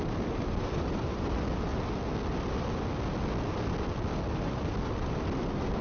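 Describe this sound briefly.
Steady loud rush of wind on the microphone and engine noise from a Hero XPulse 200 single-cylinder motorcycle riding at speed.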